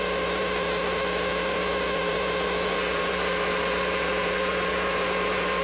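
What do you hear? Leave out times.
Emergency Alert System two-tone attention signal (853 and 960 Hz) sounding over a loud, distorted buzz.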